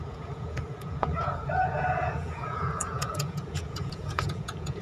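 A rooster crows once, starting about a second in and lasting about a second and a half. Under it run a steady low hum and scattered short clicks.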